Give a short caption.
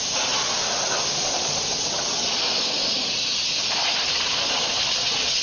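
High-pressure water spray hissing steadily as it is played over a car's front end and into its engine bay. The tone shifts a few times as the jet moves across different surfaces.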